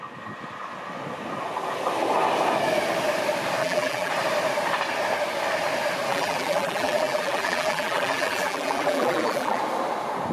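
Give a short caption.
InterCity 225 express train, Mark 4 coaches pushed by a Class 91 electric locomotive, passing at speed.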